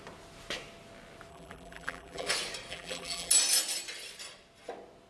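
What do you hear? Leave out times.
Metal clanks and clinks as a long metal rod is handled and clamped in the vise of a small 4x6 metal-cutting bandsaw.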